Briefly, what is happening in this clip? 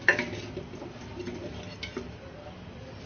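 Raw beef trotter pieces tipped from a plate into an empty clay cooking pot (handi), knocking and clattering against the pot with short ringing.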